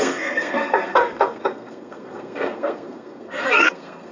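Young women laughing: a loud burst of laughter at first, then a string of short breathy laughs, and one brief high laugh near the end.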